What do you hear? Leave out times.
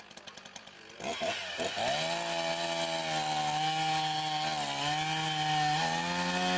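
Oleo-Mac two-stroke chainsaw idling with rapid, even firing.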